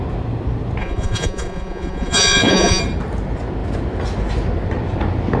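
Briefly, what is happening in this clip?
A door being opened.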